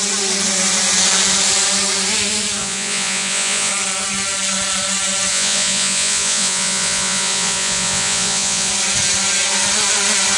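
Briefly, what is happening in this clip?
DJI Inspire quadcopter's four rotors buzzing in flight, a whine whose pitch wavers up and down as the drone manoeuvres.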